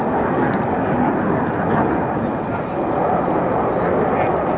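Fighter jet engine noise during a low-level flying demonstration: a steady rush that holds at about the same level throughout.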